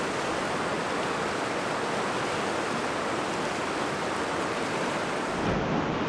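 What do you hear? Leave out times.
Whitewater of a Class 2–3 river rapid rushing steadily.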